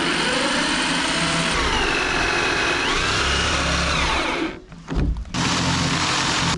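Electric drill with a hole saw cutting a hole through the plastic wall of a water tank, the motor whine shifting in pitch as the saw bites. It pauses briefly about five seconds in, runs again, and stops just before the end.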